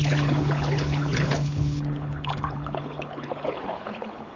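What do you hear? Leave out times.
Canoe paddles stroking through the water with dripping and trickling, over a low steady hum that fades away.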